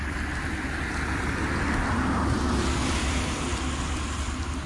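Wind rumbling on the microphone, with a rushing hiss that swells around the middle and then eases.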